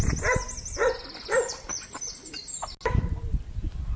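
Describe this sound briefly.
Ducks quacking in short calls several times, with small birds chirping high and thin over the first part.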